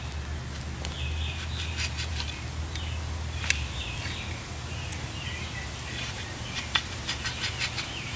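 A hand hoe chopping and scraping into loose garden soil, several sharp strikes, the loudest about three and a half and six and a half seconds in, with a quicker run of them near the end. Birds chirp on and off in the background.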